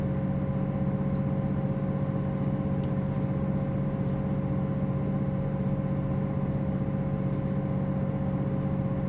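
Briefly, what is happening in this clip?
Engine of a MAN NG 262 articulated bus running steadily at an unchanging engine speed, a constant low drone with a steady higher whine.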